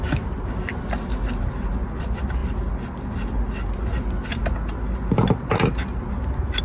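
Small metallic clicks and scrapes of a screwdriver turning a Torx screw out of an ABS pump unit's motor housing, with two short, louder knocks close together about five seconds in.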